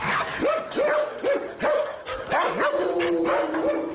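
Several kennelled service dogs barking and yelping in quick succession, with drawn-out whines from more than one dog overlapping in the second half.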